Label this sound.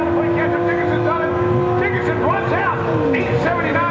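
motorcycle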